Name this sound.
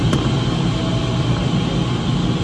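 wind noise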